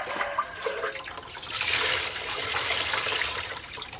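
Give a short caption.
Water sloshing and splashing in a metal basin as a whole snakehead fish is washed by hand.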